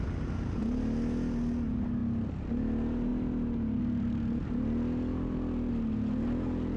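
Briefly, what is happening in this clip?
Quad bike (ATV) engine running under the rider, its pitch rising and falling again and again as the throttle is opened and eased over a rough dirt trail, with a constant low wind rumble on the microphone.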